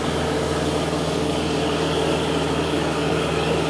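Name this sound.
combine harvester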